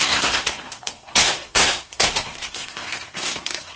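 A large sheet of parchment paper rustling and crackling as it is handled, with three louder, sharper crackles about halfway through and a run of quick small crinkles after them.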